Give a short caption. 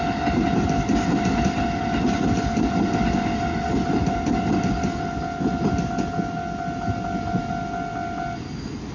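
Japanese level-crossing warning bell ringing steadily while an electric commuter train passes over the crossing, its wheels clattering rhythmically over the rail joints.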